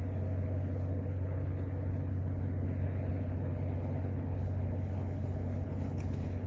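A steady, low mechanical hum of an engine or motor running at a constant speed. A few faint clicks come about four and a half and six and a half seconds in.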